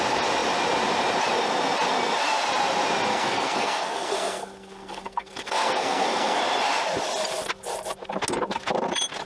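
Magnetic drill's electric motor running with a steady whine, easing off about four and a half seconds in and starting again for a couple of seconds. Near the end, a few sharp knocks of a hammer on the steel work over a steady low hum.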